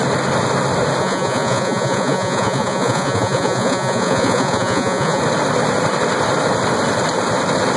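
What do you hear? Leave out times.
Threshing machine running under load, belt-driven by a steam engine, as bundles are fed in and straw is blown out through the stacker pipe: a steady, even rushing noise with no breaks.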